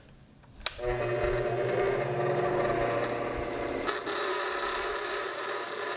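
Delta bench grinder starting up about half a second in and then running with a steady hum. From about three and a half seconds in, the head of a stainless steel bolt is held against the grinding wheel, adding a high hiss and ring as the manufacturing marks are ground off.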